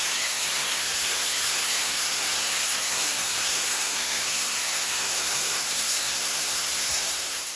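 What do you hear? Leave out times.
Water rushing steadily over a small icy waterfall on a mountain stream.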